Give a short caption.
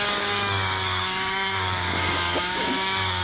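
A small engine running steadily at a constant pitch.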